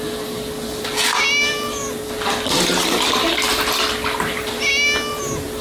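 Kitten meowing twice, two short calls about four seconds apart, with a single knock between them and a faint steady hum underneath.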